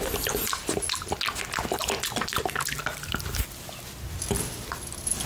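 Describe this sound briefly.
Close-miked wet mouth sounds of licking and sucking a hard candy cane, a dense run of smacks and sticky clicks.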